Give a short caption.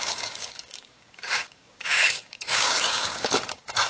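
Die-cast Tomica Lamborghini Aventador toy car pushed back and forth across a tabletop.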